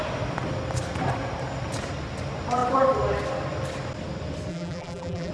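Steady low room noise in a large air-supported sports dome, with a short, distant voice speaking about two and a half seconds in and a few faint ticks.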